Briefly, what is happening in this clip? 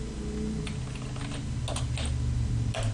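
Typing on a computer keyboard.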